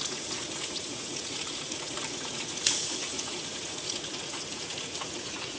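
Chicken wings frying in hot oil in a kadhai: a steady sizzle with scattered small crackles, and one sharp click about two and a half seconds in.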